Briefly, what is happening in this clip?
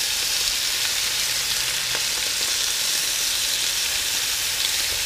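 Raw bacon strips frying on a hot Blackstone flat-top griddle: a steady sizzle with an occasional crackle.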